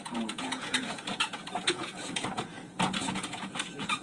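A bulldog walking on a running treadmill: irregular clicking and tapping of its claws and feet on the moving belt, along with the treadmill's mechanism.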